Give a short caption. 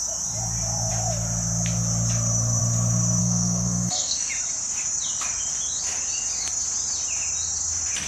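Insects chirring in a steady, continuous high trill.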